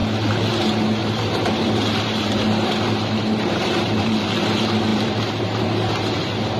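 Dual-shaft tire shredder running with a steady hum, its counter-rotating toothed blades chewing pieces of scrap tyre rubber in a dense, continuous grinding noise.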